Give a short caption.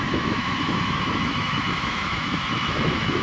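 B-52H jet engines running steadily at a distance: a low rumble under a thin, steady high whine.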